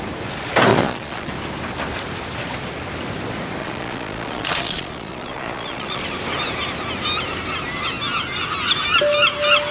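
Seagulls calling, many short cries overlapping from about six seconds in. Before them come a short burst about a second in and a single sharp click near the middle, and a faint steady tone starts near the end.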